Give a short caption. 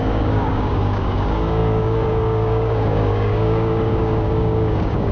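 Polaris RZR PRO XP side-by-side's engine running under load on a dirt hill climb, its pitch rising and falling again and again as the throttle is worked.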